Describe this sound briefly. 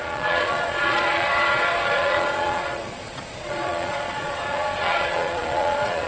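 Leslie RS-5T five-chime air horn on an approaching CSX freight locomotive, sounded as a chord in two long blasts.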